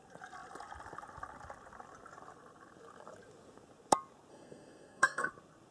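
Water gurgling and sloshing in an ice-fishing hole as a tip-up with live bait is set. Later come two sharp knocks about a second apart, the loudest sounds.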